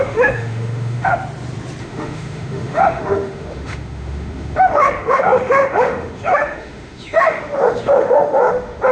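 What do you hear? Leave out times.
Stray dogs barking in rapid, overlapping runs of barks.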